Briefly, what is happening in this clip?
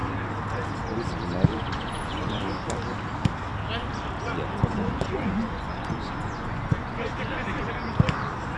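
Outdoor football training-ground ambience: indistinct distant voices over a steady background hum.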